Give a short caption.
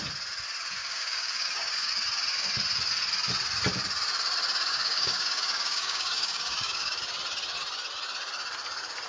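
G gauge live steam locomotive running.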